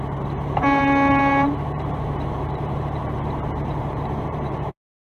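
Semi truck's air horn gives one warning blast of about a second, a single steady note, over the steady drone of the truck's engine and road noise in the cab. The sound cuts off abruptly about four and a half seconds in.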